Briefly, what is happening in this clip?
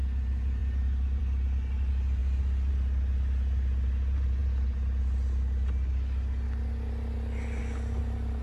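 A Porsche 911 Targa 4 GTS's twin-turbo flat-six idles steadily while the electric Targa roof mechanism runs through its cycle.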